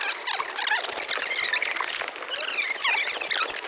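Fast-forwarded recording of voices and surroundings, turned into rapid, high-pitched, chipmunk-like squeaky chatter with no low sound at all.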